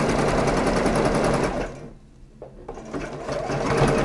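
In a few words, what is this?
sewing machine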